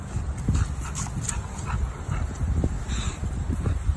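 An English bulldog close to the microphone makes a run of short, irregular breathy noises, over a low rumble of wind on the microphone.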